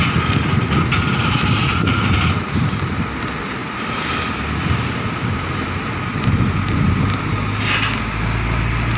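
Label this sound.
truck engine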